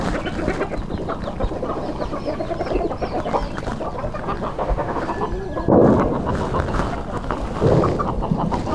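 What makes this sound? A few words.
rooster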